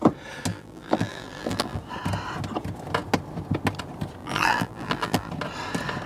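Phillips screwdriver working screws loose inside a caravan's cassette-toilet bay: irregular small clicks and knocks of the tool, the screws and the plastic housing being handled.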